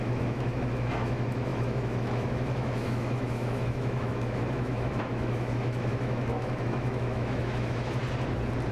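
Steady low drone of a commercial kitchen's ventilation, with a deep hum under a fan-like rush. A few faint knocks of a knife on a plastic cutting board.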